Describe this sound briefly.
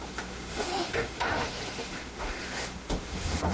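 A handful of short, scattered knocks and clicks from objects being handled in a small room.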